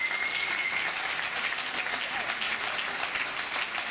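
A small crowd applauding, with dense, steady clapping, and a short whistle about a quarter of half a second in.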